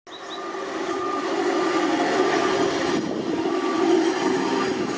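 Hi-rail pickup truck running along the railway track on its rail guide wheels: a steady rumble of wheels on the rails.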